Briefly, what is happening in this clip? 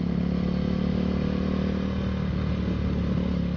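KTM Duke 390's single-cylinder engine through an Akrapovic racing-line exhaust, ridden at a steady pace.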